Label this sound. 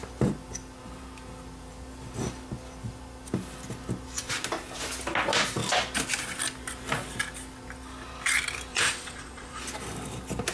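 circuit board handling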